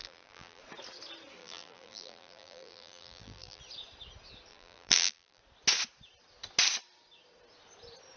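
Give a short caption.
Several short, sharp blasts of compressed air from an inflator/dust-removal blow gun on an air compressor.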